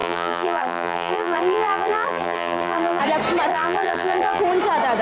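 Speech: a girl talking in Hindi over the chatter of other people in a large hall.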